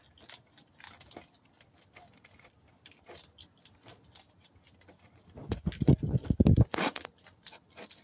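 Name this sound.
crunching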